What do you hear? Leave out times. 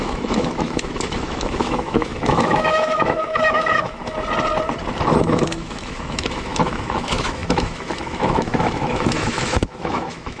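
Mountain bike ridden down a rough trail.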